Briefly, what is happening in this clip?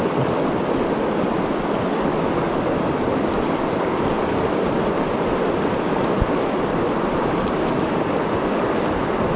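Steady rush of a fast mountain river flowing over rocks.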